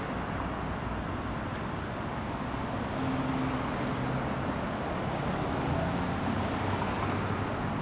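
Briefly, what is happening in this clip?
Steady roadway noise: vehicle engines running and traffic going by, a continuous rumble and hiss with no distinct impacts.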